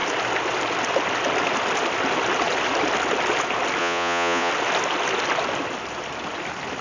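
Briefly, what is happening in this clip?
Shallow river rushing steadily over rocks.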